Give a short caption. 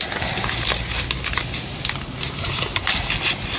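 Origami paper crinkling and crackling in the hands as it is folded and pressed, in a quick, irregular run of small crackles.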